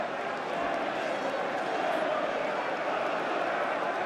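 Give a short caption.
Football stadium crowd singing and chanting steadily.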